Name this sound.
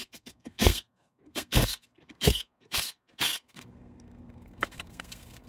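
power drill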